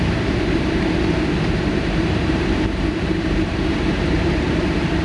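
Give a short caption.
Jet airliner cabin noise while taxiing: the engines run at a steady low power, a constant hum over an even rush.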